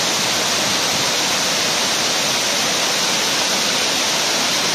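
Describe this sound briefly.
A tall waterfall and the rocky stream below it, rushing in a steady, unbroken hiss of falling water.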